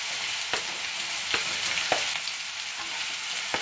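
Ground beef sizzling steadily in a skillet, with a spatula scraping and knocking a few times as spinach and cubed Swiss cheese are pushed off a wooden cutting board into the pan.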